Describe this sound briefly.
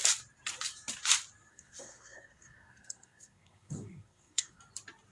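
Hand-tool work on a cone air filter's clamp.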